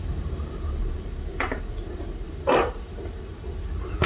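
Parts of a brass tubular lock core clicking as they are handled and set down on a plastic parts tray: a few separate small clicks, the loudest near the end.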